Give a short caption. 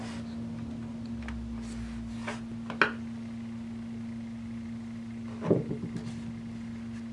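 Scattered small clicks and taps of plastic and metal as laptop parts and a Phillips screwdriver are handled inside the opened case.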